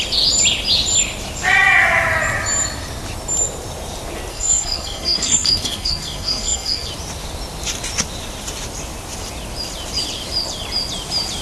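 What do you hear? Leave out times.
Small birds chirping, short high notes repeated in quick runs.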